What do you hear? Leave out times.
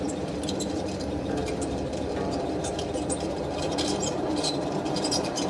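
Electric potter's wheel running with a steady hum while a tall wet clay cylinder is thrown on it, wet hands and slip on the spinning clay making many small irregular clicks and patters.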